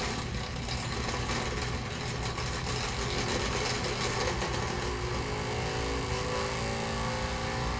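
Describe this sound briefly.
Small electric motor running steadily with a buzzing whir.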